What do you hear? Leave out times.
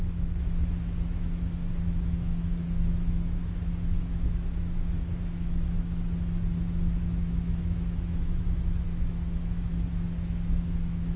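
Cable car cabin travelling along its cables, heard from inside: a steady low hum with a low rumble underneath, unchanging throughout.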